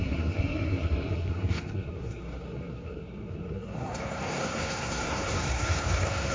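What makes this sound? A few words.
water tap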